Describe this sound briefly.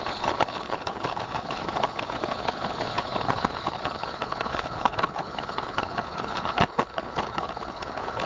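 Small 16mm-scale garden railway train running along SM32 track, heard from on board: a dense, irregular rattle and clatter of wheels on rail.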